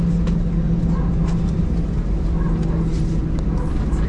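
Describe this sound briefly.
Cabin drone of an Airbus A320 taxiing, heard from inside the cabin: a steady engine hum with a low rumble beneath.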